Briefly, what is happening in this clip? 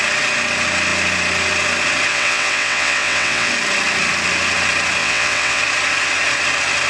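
TL20 metal lathe running steadily while a carbide insert tool turns a metal ball knob, a steady high whine over the motor's hum.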